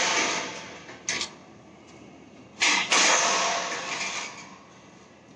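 Two bursts of mechanical tool noise under a pickup truck, each about a second long and roughly three seconds apart, with a single click between them.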